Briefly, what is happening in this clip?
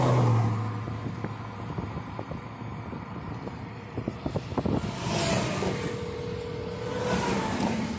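Highway traffic going past a stopped car, heard from inside the cabin.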